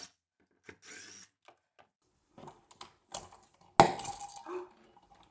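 Hand-work at a wall outlet: faint scrapes and small clicks, then a sharp clink about three and a half seconds in with a brief ring, like a small metal part set down on the stone countertop, and another knock near the end.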